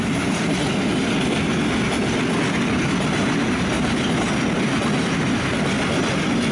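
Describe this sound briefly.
Intermodal freight train of container flat wagons rolling past at close range: a loud, steady, continuous rumble of wheels on the rails.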